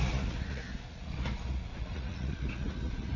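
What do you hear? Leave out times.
Passing rake of old passenger coaches converted into NMG automobile-carrier wagons, their wheels rolling on the rails in a steady heavy rumble. Irregular sharp clacks come from the wheels over rail joints, with a few brief high squeaks.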